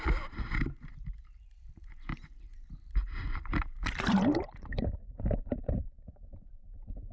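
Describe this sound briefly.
Lake water gurgling and sloshing around an action camera dipped below the surface, muffled, with irregular knocks and splashes throughout.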